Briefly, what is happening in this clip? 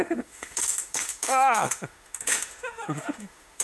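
Airsoft guns firing: about a dozen sharp single cracks at an irregular pace, some in quick pairs and runs, with a person's voice calling out briefly between them.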